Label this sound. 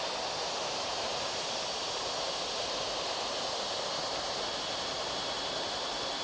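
air drill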